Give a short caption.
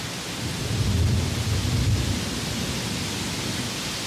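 Steady tropical rain and wind, an even hiss of downpour.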